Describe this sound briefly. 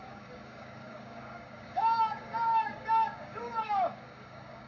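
A man's funeral lament (vajtim): loud, high-pitched wailing cries in short arched phrases.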